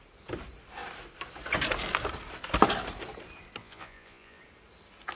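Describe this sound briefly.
Irregular knocks and clicks of handling or working on something hard.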